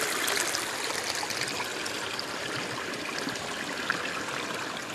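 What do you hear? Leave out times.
A small forest stream running over rocks: an even, steady rush of water.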